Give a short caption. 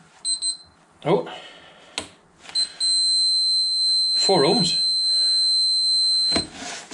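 Multimeter continuity buzzer beeping as its probes touch the terminals of a compression driver.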